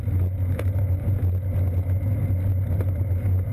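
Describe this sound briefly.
Loud, steady low rumble of wind and road vibration picked up by a seat-post-mounted GoPro Hero 2 in its housing as the bicycle rolls along, with a few faint ticks.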